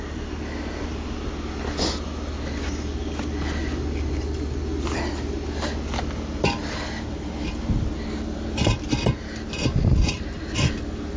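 Hollow concrete blocks being lifted and set down on one another: a run of sharp clacks and gritty scrapes in the second half, over a steady low rumble.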